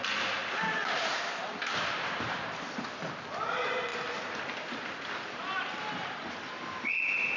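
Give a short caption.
Ice hockey play in an arena.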